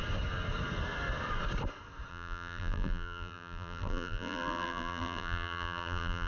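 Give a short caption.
Yamaha motocross bike's engine under hard riding, its pitch climbing and falling again and again as the throttle is opened and rolled off, with brief drops where it is shut off.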